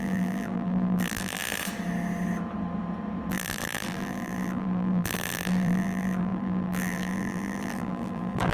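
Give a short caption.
MIG welder tack- and stitch-welding a sheet-steel corner patch panel into a car body.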